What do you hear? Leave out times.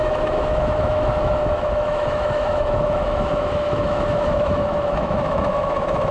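Electric-converted Kawasaki KLX's drive motor whining under riding wind and road noise. The pitch slides down as the bike slows.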